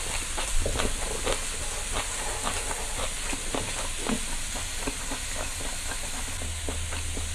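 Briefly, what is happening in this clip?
Top blade beef steak sizzling on a small tabletop charcoal grill, a steady hiss with many small crackling pops, mixed with close-up chewing.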